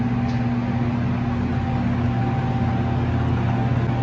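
A steady low machine hum, room background noise, with no speech.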